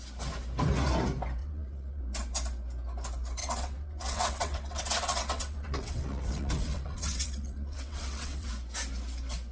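Handwashing at a kitchen sink: irregular splashes of running water and light clinks of dishes, with a steady low hum underneath, quieter for the last second or two.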